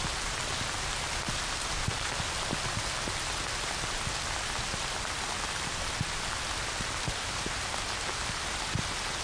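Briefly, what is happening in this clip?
Steady rain: an even hiss of many falling drops, with a few louder single drops standing out now and then.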